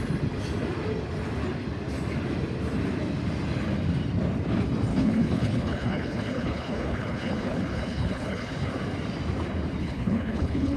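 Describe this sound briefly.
Aurizon intermodal freight train passing, led by three diesel locomotives.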